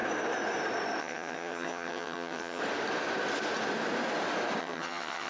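PCC streetcar running on street track: steady rumble of steel wheels on rail, with scattered clicks and a held high tone. About four and a half seconds in it cuts off suddenly and gives way to quieter road-traffic sound.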